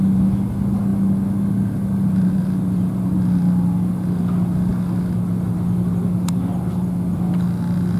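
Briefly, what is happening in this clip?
A steady low engine hum at an even pitch.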